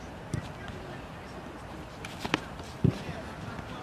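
A football being worked with the foot on artificial turf: a few dull thumps of foot on ball, the loudest about three seconds in.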